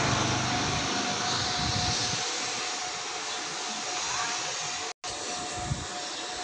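A machine running steadily, an even hiss with a thin steady whine through it, cut off for an instant about four and a half seconds in.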